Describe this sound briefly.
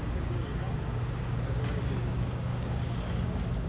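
Street traffic: car engines running close by with a steady low hum, under the noise of a busy street and voices of passers-by.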